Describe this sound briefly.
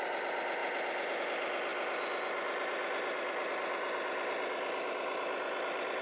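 Radio-controlled Volvo L250G wheel loader running steadily as it works gravel.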